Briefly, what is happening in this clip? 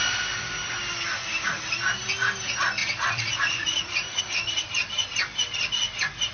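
Blacksmith's workshop.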